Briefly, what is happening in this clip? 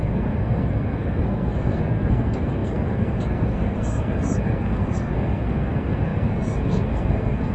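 Cabin noise of an N700 Shinkansen running at speed: a steady low rumble with faint ticks and rattles.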